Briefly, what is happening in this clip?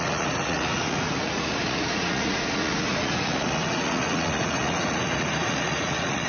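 Glassblowing torch burning propane with oxygen from a compressed-oxygen system: a loud, steady hiss of the flame whose strength shifts as the flame is changed between settings.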